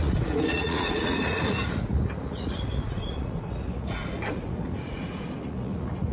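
Keihan 700 series train's wheels squealing as it slows to a stop at the platform. The high squeal is loudest for about the first two seconds, then fades away with a couple of fainter squeaks.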